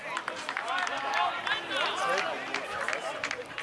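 Players and spectators shouting and calling out during an amateur football match, many short yells with no clear words, over a few sharp knocks, the loudest right at the start.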